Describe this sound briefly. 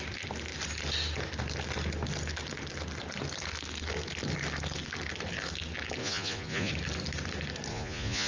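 Hands squeezing and kneading a lump of foamy, freshly mixed clear slime in a glass bowl of water: a continuous run of wet squelches, pops and crackles. A faint low hum runs underneath.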